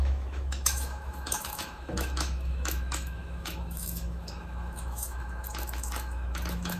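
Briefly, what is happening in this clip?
Water squirted from a squeeze bottle onto a hot non-stick frying pan, crackling with many irregular sharp ticks as it boils off around the cooked sugar.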